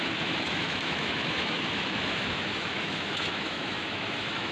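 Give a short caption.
Wind blowing through the trees, a steady rushing noise.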